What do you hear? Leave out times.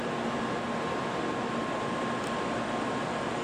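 Kyushu Shinkansen 800-series train standing at the platform with its onboard equipment running: a steady, even whir and hum with a few fixed tones in it.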